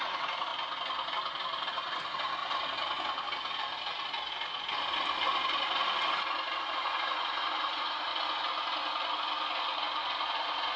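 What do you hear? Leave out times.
Sound-fitted 00 gauge model of a Class 37 diesel locomotive: its ESU LokSound decoder plays a South West Digital recording of the English Electric diesel engine running as the locomotive hauls its train, through the model's small speaker.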